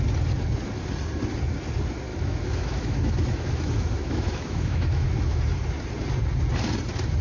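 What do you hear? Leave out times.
GE U20 diesel-electric locomotive running under way, a steady heavy rumble of engine and running gear, with wind buffeting the microphone held out of the cab window in uneven low gusts.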